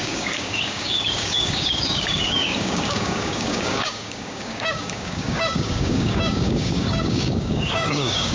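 Geese honking repeatedly, with water splashing at the lake's edge in the first few seconds and a rising rumble of wind on the microphone through the second half.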